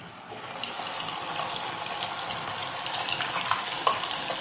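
Wet almond paste hitting hot ghee in a non-stick kadhai and frying with a steady sizzle that builds over the first second, with a few light clicks of a spoon scraping paste out of a steel cup.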